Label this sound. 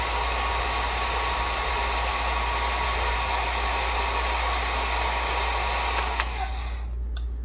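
hair dryer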